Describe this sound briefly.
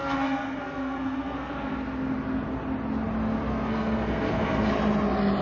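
Race car engine at speed out on the track, its note falling slowly and steadily in pitch as the car passes and draws away.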